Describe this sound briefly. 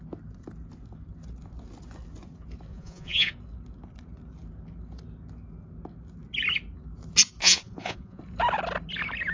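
Pet budgerigar calling in short chirps and squawks.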